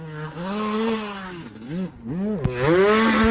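Dirt bike engine revving up and falling back in long swells, with a few quicker throttle blips in between, as the bike rides the track and takes a jump. A single sharp knock about two and a half seconds in.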